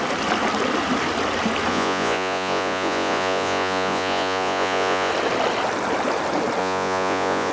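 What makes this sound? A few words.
river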